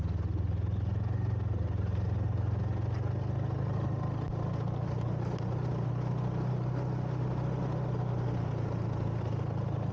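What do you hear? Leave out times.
Snowmobile engine running steadily.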